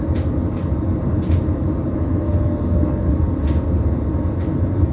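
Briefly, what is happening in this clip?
Cab interior of a Bombardier Twindexx double-decker electric train: a steady low rumble and hum, with scattered sharp clicks at irregular intervals.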